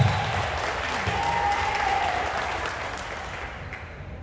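Spectators clapping and cheering after a point is won in a volleyball match. The applause starts suddenly and dies away over about four seconds.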